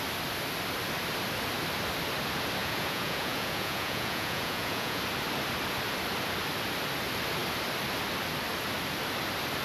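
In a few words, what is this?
static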